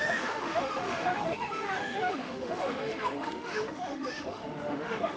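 Several voices talking over one another: background chatter from a number of people.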